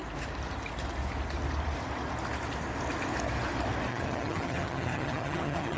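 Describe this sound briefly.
Shallow stream running steadily over stones, with a dog wading through the water.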